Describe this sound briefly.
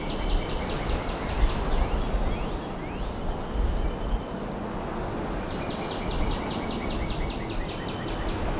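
Waves washing on a beach with a steady rush, with low gusts of wind buffeting the microphone.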